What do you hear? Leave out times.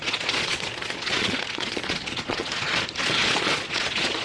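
White plastic mailer bag crinkling and rustling as it is torn open and pulled off a box inside, with many small crackles.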